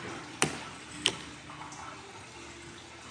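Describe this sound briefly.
Hands handling black poly drip tubing and an orange plastic Netafim SPDT emitter installation tool: rustling and soft knocks over a steady hiss.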